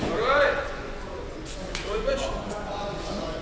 Bremen, vegetable/fruit market
the halls were almost empty at that time as most business is done much earlier. people were packing their goods and cleaning was being done
Bremen, Germany, 23 July 2010, ~07:00